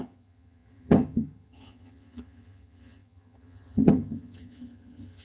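Hard objects knocking against 8 mm plywood storage trays: three sharp knocks, a light one at the start and louder ones about a second and three and a half seconds in, with faint small rattles between.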